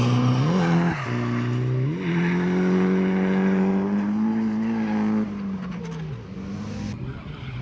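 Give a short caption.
Drift cars sliding through a hairpin, engines revving up and down over and over with tyres squealing.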